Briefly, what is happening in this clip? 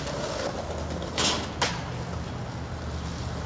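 Skateboard wheels rolling on concrete, a steady rumble broken by a few sharp clacks.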